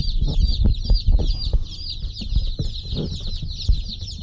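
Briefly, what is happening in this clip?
A dense, continuous chorus of high peeping from a large crowd of day-old chicks, with a few low thumps scattered through it.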